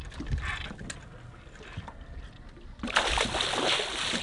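Low rumble of wind and water around a small fishing boat, with a louder rushing hiss for about the last second and a half.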